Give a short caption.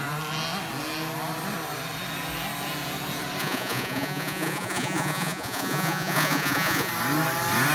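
Several 50cc two-stroke motocross bike engines revving hard at once, each one's pitch rising and falling as it accelerates and shifts, overlapping all through.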